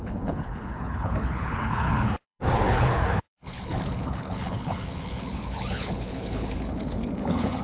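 Steady outdoor rumble and hiss with handling rustle from the body-worn camera, cut out to dead silence twice, briefly, about two and three seconds in.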